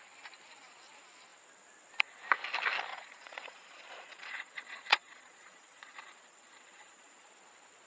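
A cast with a Shimano Metanium baitcasting rod and reel: a sharp click, a short rush of noise as the rod swings and line runs off, and a second sharp click about three seconds later. All of it sits over a steady high-pitched insect drone.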